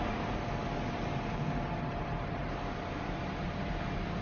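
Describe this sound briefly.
Airbus A320-family jet engines at takeoff power: loud, steady jet noise with a held whining tone as the airliner rolls and climbs away.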